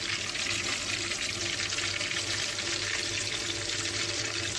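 Minced-mutton seekh kababs shallow-frying in hot oil in a pan: a steady sizzle with fine crackling.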